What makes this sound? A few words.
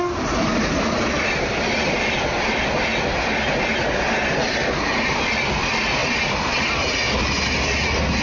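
horn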